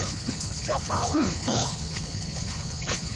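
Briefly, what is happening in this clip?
Long-tailed macaques calling: a short run of brief high-pitched calls.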